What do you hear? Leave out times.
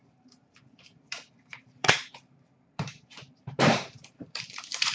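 Trading-card pack wrappers being torn open and crinkled, with snaps and clicks of the cards being handled. The crackling comes in bursts.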